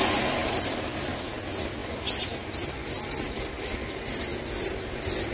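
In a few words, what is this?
bird nestling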